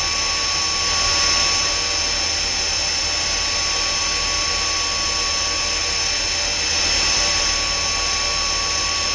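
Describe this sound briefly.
Machining-center spindle driving a 1 mm solid carbide micro drill peck drilling under flood coolant: a steady machine whine with several tones over the hiss of coolant spray.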